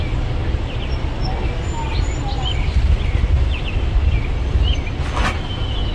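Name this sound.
birds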